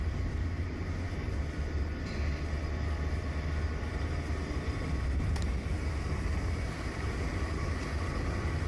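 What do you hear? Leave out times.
Car driving fast on a packed-snow road: a steady, loud low rumble of engine and road noise.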